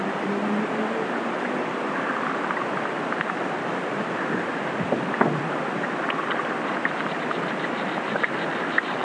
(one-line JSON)
{"title": "Cadder Wharf, UK - The Forth & Clyde Canal 005: Beneath a Kingfisher", "date": "2020-06-07 21:18:00", "description": "Recorded with a pair of Aquarian Audio H2a hydrophones and a Sound Devices MixPre-3.", "latitude": "55.92", "longitude": "-4.22", "altitude": "53", "timezone": "Europe/London"}